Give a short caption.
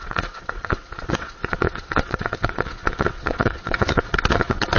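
Dog-mounted harness action camera's own audio as the dog runs.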